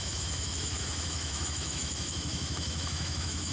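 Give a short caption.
Night insects, crickets among them, chirping steadily in several high, even tones, over a low hum.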